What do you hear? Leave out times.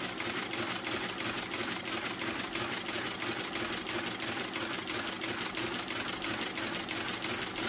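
Landis outsole stitching machine running steadily, its needle and awl mechanism clattering in a fast even rhythm as it stitches through a boot's sole.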